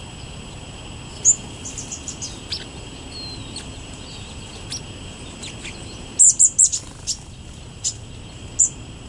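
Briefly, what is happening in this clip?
Small songbirds chirping: many short, high chirps, singly and in quick runs of two to four.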